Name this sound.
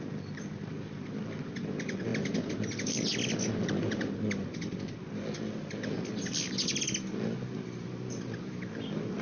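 hummingbird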